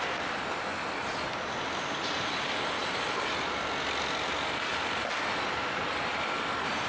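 Steady hum of city road traffic, with three brief sharp clicks: one at the start, one about five seconds in, and one at the end.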